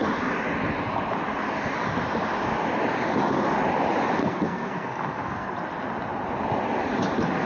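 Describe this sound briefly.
Street traffic noise from cars on a road, steady throughout.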